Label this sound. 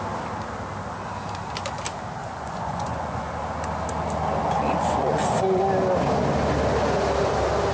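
multimeter probes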